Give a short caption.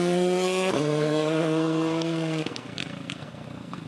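Rally cars racing flat out past the roadside in several quick cuts: engines held at high revs, the pitch jumping and sliding with gear changes.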